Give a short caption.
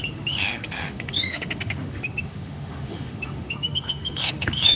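Arctic terns calling.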